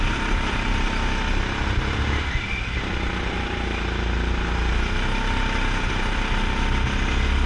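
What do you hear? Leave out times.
Go-kart's motor running hard through laps, its pitch rising and falling again and again as it slows for corners and speeds back up.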